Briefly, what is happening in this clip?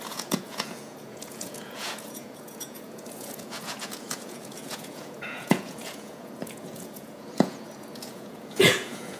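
Knife or cutter and utensils tapping and scraping against the pan while a freshly baked pizza is cut into slices: scattered light clicks and knocks.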